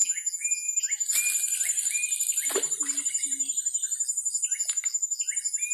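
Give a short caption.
Tropical riverside wildlife chorus.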